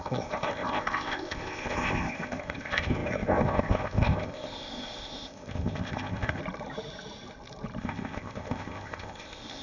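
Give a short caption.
Scuba diving regulator breathing underwater, with exhaled bubbles rushing and gurgling.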